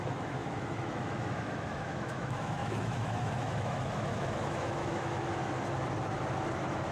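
Dodge Power Wagon pickup's V8 engine running steadily at low speed as the truck crawls over rock ledges, growing a little louder about two and a half seconds in.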